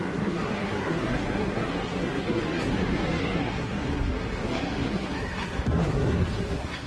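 A wooden roller coaster train, the Giant Dipper, running along its track in a steady rumble that swells about six seconds in.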